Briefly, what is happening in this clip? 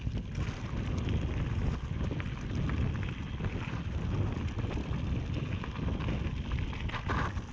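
Wind buffeting an action camera's microphone while a mountain bike rolls fast down a forest singletrack, with a steady rumble from the tyres on the dirt and frequent clicks and rattles from bumps.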